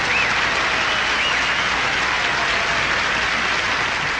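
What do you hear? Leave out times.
Audience applauding steadily, a dense wash of many people clapping.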